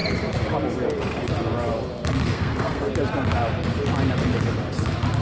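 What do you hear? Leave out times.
Basketballs bouncing on a hardwood gym floor, irregular thuds scattered throughout, under voices.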